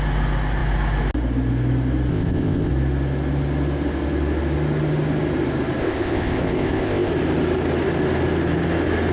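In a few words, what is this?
train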